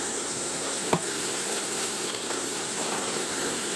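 Onions, minced meat and freshly added sliced eggplant frying with a steady sizzle in a cast-iron Dutch oven, stirred with a wooden spatula, with a few light clicks of the spatula and vegetables against the pot.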